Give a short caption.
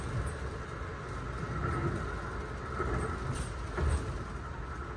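Amtrak Northeast Regional train running along the line, heard from inside an Amfleet passenger coach: a steady rumble of wheels on rail with a faint, steady higher hum.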